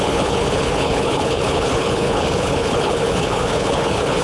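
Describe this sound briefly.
Pratt & Whitney R-4360 Wasp Major, a 28-cylinder four-row radial aircraft piston engine, running steadily with its propeller turning.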